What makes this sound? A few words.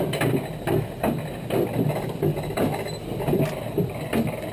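bobsled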